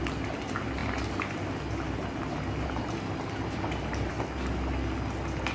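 Drumstick-leaf dal kulambu simmering in a clay pot: a steady bubbling hiss with faint scattered clicks, and a ladle dipping into the pot.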